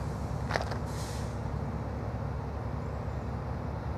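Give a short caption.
Class 70 diesel locomotive engine idling with a steady low hum.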